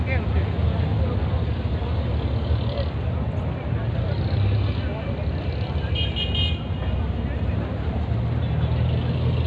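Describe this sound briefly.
Diesel engines of abra water taxis running, a steady low drone.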